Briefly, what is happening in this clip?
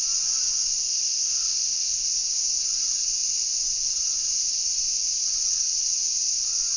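Summer cicada chorus, a steady shrill drone filling the air, with short bird calls now and then.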